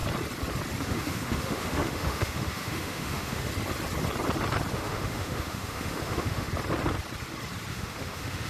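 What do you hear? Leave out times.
Passenger train running on the rails, heard from the side of the carriage with wind buffeting the microphone.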